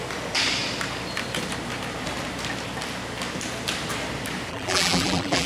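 Game sounds of an indoor ball hockey rink: scattered sharp clicks and knocks of sticks and ball on the floor, with a short hissy burst about half a second in and a louder one near the end.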